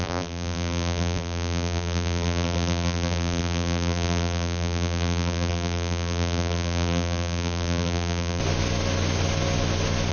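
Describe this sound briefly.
Steady hiss with a low electrical hum.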